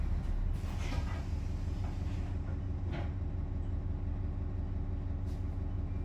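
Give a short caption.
Diesel engine and automatic transmission of a London bus heard from inside the saloon.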